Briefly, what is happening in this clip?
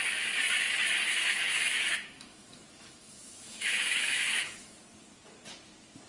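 Compressed air hissing out of a powder-coating gun in three bursts as powder is sprayed.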